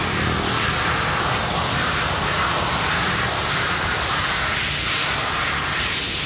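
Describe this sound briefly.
Gantry cutting torch cutting steel plate: a steady, loud hiss with a low rumble underneath.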